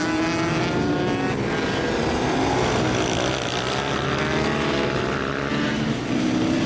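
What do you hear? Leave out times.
Several racing motorcycles' engines revving hard and falling off again as the bikes accelerate and brake through tight corners. Their overlapping pitches rise and fall again and again without a break.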